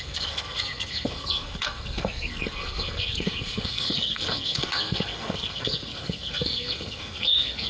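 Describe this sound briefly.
Hoofbeats of a young Shire horse trotting and cantering loose on turf, an irregular run of soft thuds, with bird chirps in the background.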